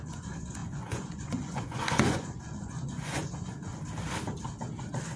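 Toddler biting and chewing corn on the cob: scattered short mouth smacks and crunches, the loudest about two seconds in.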